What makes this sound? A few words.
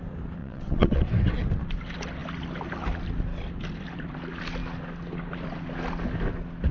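seaplane engine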